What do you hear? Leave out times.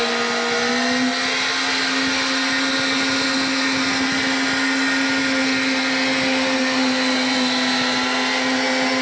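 Small wet/dry shop vac running steadily, sucking leftover water and mineral scale out of an ice machine's bin after an acid wash.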